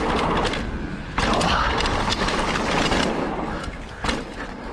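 Electric mountain bike rolling fast down a dirt trail: continuous tyre and riding noise, with knocks and rattles from the bike over bumps. The noise jumps up about one and a half seconds in, and there is a sharp knock about four seconds in.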